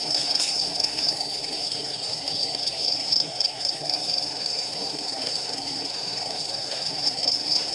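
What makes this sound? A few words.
bees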